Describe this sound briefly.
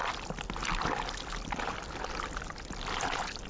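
Wet squelching of bare hands kneading and turning cut-up raw hearts in a plastic basin.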